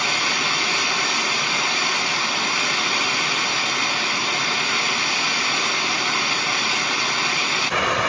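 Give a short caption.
A handheld gas torch's flame burns with a steady hiss, heating a rusted, seized bolt to loosen it until it is almost cherry red.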